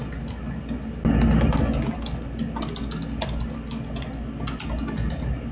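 Typing on a computer keyboard: quick runs of light keystrokes with short pauses, as a terminal command is typed.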